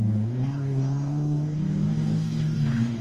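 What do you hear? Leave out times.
Off-road racing 4x4's engine revving hard under load.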